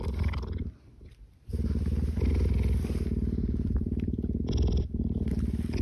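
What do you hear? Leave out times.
Cheetah purring steadily close up.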